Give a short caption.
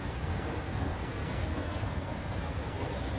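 Steady low rumble with an even hiss over it: escalator machinery and underground metro station ambience, heard while riding up the escalator.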